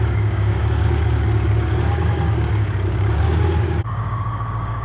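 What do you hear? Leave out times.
Caterpillar 3408 V8 diesel engine of a Kenworth C540 running steadily, in spliced clips.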